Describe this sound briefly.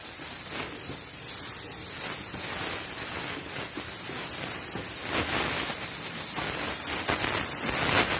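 High-pressure steam jetting from a steam cleaner's spray gun.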